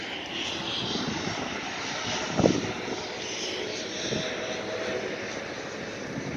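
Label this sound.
jet engine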